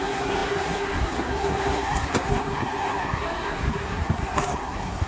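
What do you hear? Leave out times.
Jeep Wrangler JL Rubicon engine running under load as it crawls over a boulder.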